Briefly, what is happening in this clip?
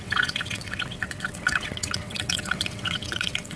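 Small vivarium waterfall: water trickling and dripping over wood and stones into a shallow pool, a continuous irregular patter of small splashes. A faint steady hum runs underneath.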